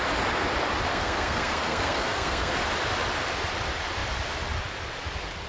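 Small waves breaking and washing up a sandy beach: a steady rush of surf that eases slightly near the end.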